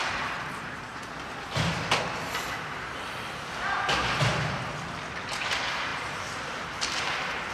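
Ice hockey play: about five sharp knocks and thuds from sticks, puck and players hitting the boards, the heaviest about one and a half and four seconds in, over the steady hiss of skating on the ice.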